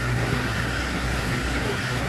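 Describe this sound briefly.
Vehicle engine and road noise in a road tunnel: a steady low rumble.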